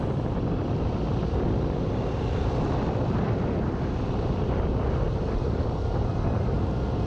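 Yamaha XT600's single-cylinder four-stroke engine running at a steady pace while riding, mixed with wind noise on the onboard camera microphone.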